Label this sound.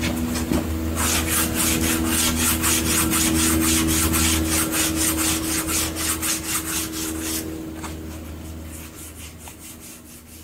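sandpaper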